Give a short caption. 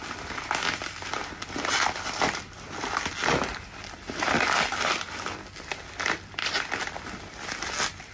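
Plastic bubble wrap crinkling and rustling as it is pulled apart by hand, in irregular bursts with a couple of short pauses.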